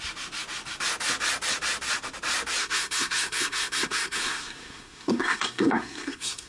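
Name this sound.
knife polishing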